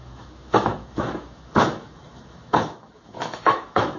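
Bamboo slats knocking together in a string of sharp, irregular wooden knocks as the slotted centre divider is pushed and tapped into its notches in the bamboo frame. There are about eight knocks, coming closer together toward the end.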